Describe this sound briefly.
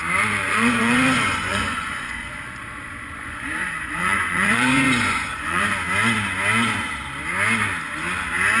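Ski-Doo Freeride 850 two-stroke snowmobile engine revving up and down over and over as the throttle is worked through deep powder, over a steady rushing hiss of snow and wind.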